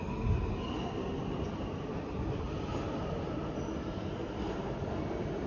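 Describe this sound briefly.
Kawasaki R160 subway train accelerating out of a station, its electric propulsion giving a whine that steps up and down in pitch over a growing rumble of the wheels on the rails.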